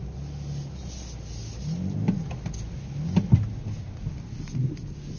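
BMW X6 driving slowly over a muddy off-road track, heard from inside the cabin: a low engine and tyre rumble, the engine note rising and falling twice, with a few sharp knocks from bumps around one and a half to three and a half seconds in.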